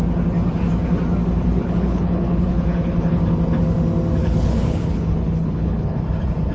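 Alexander Dennis Enviro300 bus's diesel engine idling with a steady low hum, heard from inside the passenger cabin.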